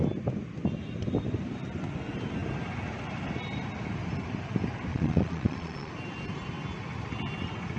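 Steady outdoor wash of heavy monsoon rain and distant traffic over a flooded city street, with wind buffeting the microphone in low rumbles near the start and again around four and a half seconds in, and a few faint short beeps.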